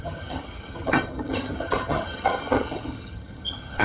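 Light scattered clicks and soft, moist handling sounds of food being handled over a plate. One sharper knock comes about a second in.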